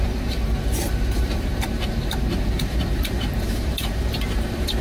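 A man chewing a mouthful of stir-fried octopus: irregular soft mouth clicks and smacks, several a second apart, over a low steady hum.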